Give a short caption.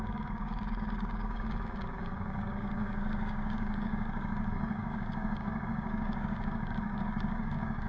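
Motorcycle engines running steadily as a column of motorcycles rides at parade pace, heard from one of the bikes.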